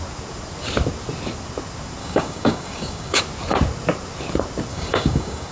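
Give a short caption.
An irregular series of sharp clicks and light taps, about fifteen.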